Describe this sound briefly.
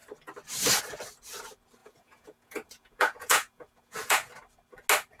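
Scattered clicks, taps and short rubbing sounds of LED TV parts being handled by hand: the screen panel being lifted and plastic frame pieces being unclipped.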